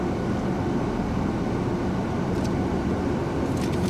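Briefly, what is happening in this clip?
Steady hum of automated car-wash machinery heard from inside a car's cabin, growing slightly louder as the car rolls into the tunnel.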